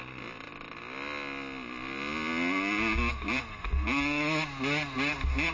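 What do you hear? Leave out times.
Honda dirt bike engine accelerating hard through the gears. Its pitch climbs, drops at each shift and climbs again, close up, with wind noise and several low thumps on the helmet-mounted microphone.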